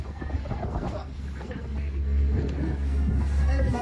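Wind buffeting the microphone on a boat's deck, a steady low rumble that grows louder about halfway through.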